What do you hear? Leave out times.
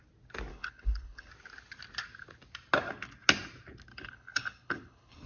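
Scattered faint clicks and taps of small plastic die-cast toy cars being handled and set down on a hardwood floor.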